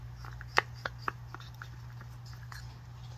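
A few faint light taps and clicks, clustered about half a second to a second in, of a wooden craft stick against a small plastic cup of pigmented resin, over a steady low hum.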